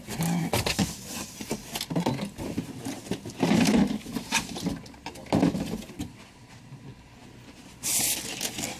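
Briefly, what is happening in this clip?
Cardboard and styrofoam packaging being handled: a boxed statue slid out of its cardboard shipping carton and a taped styrofoam shell lifted out.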